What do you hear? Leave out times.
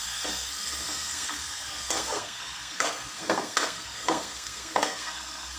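Diced onions, potatoes and red bell peppers sizzling in a pan with a steady hiss while they are stirred, with irregular scrapes and knocks of the utensil against the pan.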